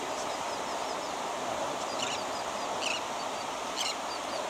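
Seabirds calling over steady surf: a run of quick, faint high chirps, then a few short squawks about a second apart from the middle on.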